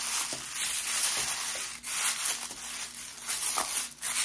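Rustling and rubbing of packaging being handled, with a few short crackles and clicks.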